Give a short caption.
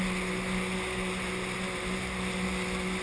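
Sea-Doo personal watercraft engine running steadily underway, a constant low drone over a steady rush of water and wind noise.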